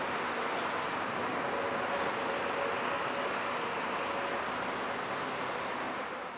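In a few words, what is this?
noise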